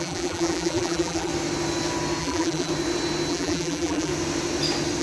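Steady hum of running machine-shop machinery: one constant low tone with weaker lower tones over an even hiss, at an even level throughout.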